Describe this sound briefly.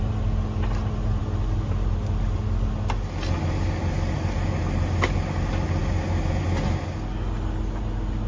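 Steady low hum of idling diesel truck engines, its pitch shifting a couple of times, with a few sharp knocks and clunks as belongings are handled at an open car.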